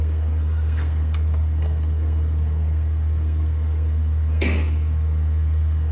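Steady low hum, with a few light clicks of hand tools and one sharper metal clink about four and a half seconds in, as the oil drain plug is worked loose.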